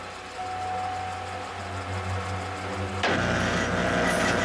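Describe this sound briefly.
Car engine running at idle with a steady low hum.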